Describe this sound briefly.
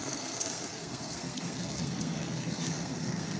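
A steady stream of water pouring into a steel bowl of chopped spring onion greens, splashing onto the greens as the bowl fills.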